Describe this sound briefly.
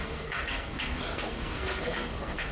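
Broom sweeping a concrete floor.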